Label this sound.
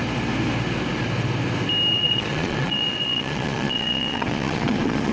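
train door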